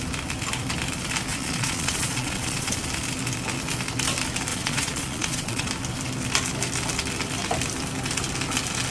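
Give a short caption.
Gyoza frying in a pan with a steady sizzle. A few clicks and scrapes come from a spatula against the pan as the dumplings are lifted.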